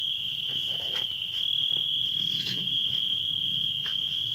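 Crickets calling in a steady, unbroken high trill, with a few faint clicks and rustles.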